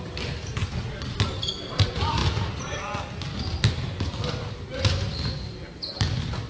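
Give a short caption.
Several basketballs bouncing on a hardwood gym floor, with many irregular, overlapping thuds. Voices talk in the background.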